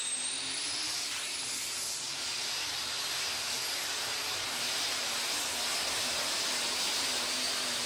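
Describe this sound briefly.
Super Stock pulling tractor's turbocharged diesel engine running at full power as it drags the weight-transfer sled down the track.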